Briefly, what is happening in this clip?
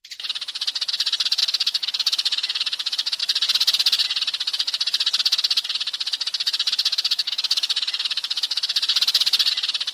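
A flock of Eurasian tree sparrows chirping continuously in a dense, high-pitched chatter: a flock-call recording played to lure sparrows in for trapping.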